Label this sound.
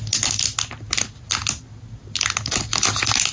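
plastic bag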